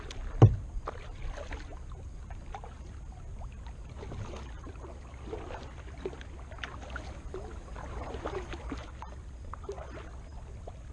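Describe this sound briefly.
Kayak paddling: a double-bladed paddle dipping and pulling through the water.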